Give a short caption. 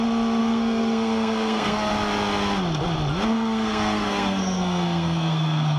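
Suzuki GSX-R1000 K8's inline-four engine heard onboard at speed, its pitch rising and falling with the throttle, over wind noise on the microphone.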